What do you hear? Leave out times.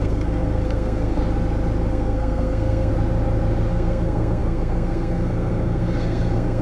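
Car engine idling steadily.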